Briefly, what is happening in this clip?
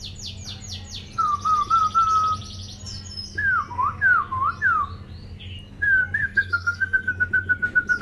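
White-rumped shama singing loudly.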